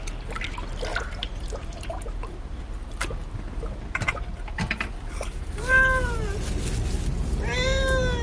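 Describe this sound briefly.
Hands sloshing and rubbing pieces of raw meat in a large metal basin of water, with small splashes and trickles.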